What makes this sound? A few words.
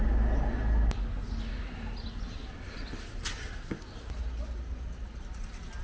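wind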